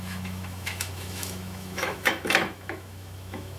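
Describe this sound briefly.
Metal clinks and clanks of drum brake shoes and springs being worked against a Ford 2N's steel brake backing plate by hand, a few sharp knocks.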